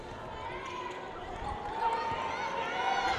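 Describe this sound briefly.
Basketball court sounds: a ball being dribbled on a hardwood floor and shoes squeaking.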